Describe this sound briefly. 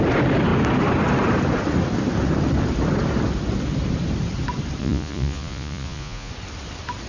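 Thunderstorm.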